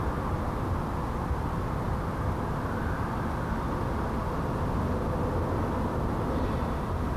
Dekerta, Kraków, Poland - (773 UNI) Transportation étude
Surprisingly well-played étude that happened around 1 am.
Recorded with UNI mics of Tascam DR100 MK3.
województwo małopolskie, Polska, 21 May